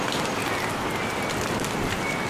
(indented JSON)
{
  "title": "Dartington, Devon, UK - soundcamp2015dartington blackbird",
  "date": "2015-05-02 17:00:00",
  "latitude": "50.45",
  "longitude": "-3.69",
  "altitude": "51",
  "timezone": "Europe/London"
}